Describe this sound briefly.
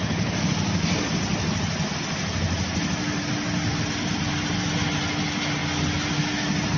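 Vibratory finishing (tumbler) polishing machine running, its bowl of dark tumbling media churning in a steady, dense rush of noise with a low hum from the machine underneath.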